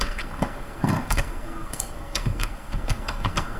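Computer keyboard keys clicking in an irregular string of keystrokes, as shortcut keys are pressed one after another.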